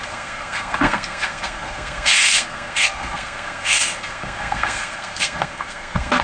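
Two short hisses of spray paint being sprayed onto a cast-iron iron, about two seconds in and again about a second and a half later, the first lasting about half a second. A sharp knock comes about a second in and another near the end, with a few fainter ticks between.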